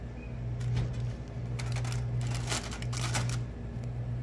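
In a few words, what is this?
chip bags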